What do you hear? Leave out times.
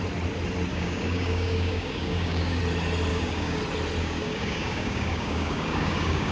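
Road traffic: cars and motorcycles driving past at a junction, with a steady wash of engine and tyre noise and engine hum rising and falling as vehicles pass.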